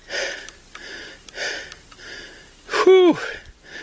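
A man breathing hard, short rough breaths roughly once a second, from the exertion of climbing a steep hill under a heavy pack. About three seconds in, one breath comes out as a louder voiced groan that falls in pitch.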